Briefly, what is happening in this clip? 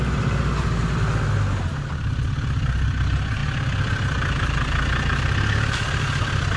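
Land Rover Td5 five-cylinder turbodiesel engine running in a Series 1 Land Rover crawling over a muddy off-road track, a steady low drone with no sharp revving.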